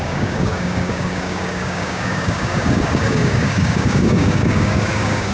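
Jet ski engine running at speed: a steady drone that turns louder and rougher between about three and five seconds in.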